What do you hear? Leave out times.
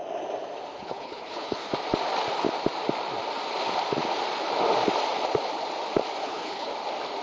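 Roaring whitewater of a steep Class IV–V creek, close to the microphone, with frequent sharp splashes and slaps of water. The sound is played back at double speed.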